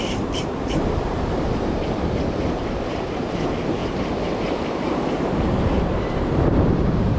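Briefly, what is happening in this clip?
Surf breaking and washing over a rocky pebble shore.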